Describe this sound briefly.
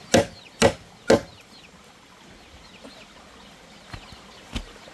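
Hammer blows on bamboo posts and a wooden peg.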